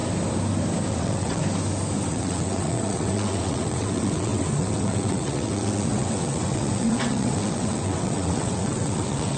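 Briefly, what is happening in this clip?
Machinery of a wood sawdust block production line running with a steady, loud drone.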